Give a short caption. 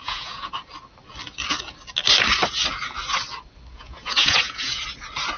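Paper pages of a small hardbound booklet being turned and flicked through by hand, in a few short rustling bursts.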